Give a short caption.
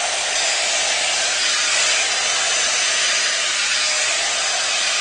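A 5-in-1 hot air brush with its straightening brush attachment blowing steadily as it is drawn through hair: a constant rush of air with a faint motor whine.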